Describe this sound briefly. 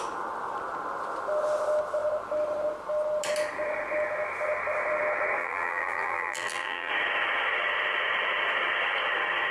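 Morse code tone keyed on and off from the AEG Telefunken E800/2 shortwave receiver in CW mode through its narrow filter.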